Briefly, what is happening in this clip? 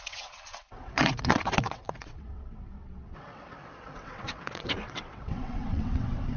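Car tyre rolling slowly over small toys on asphalt, heard in several short cuts. A low rumble of tyre and engine runs under crackling and scraping.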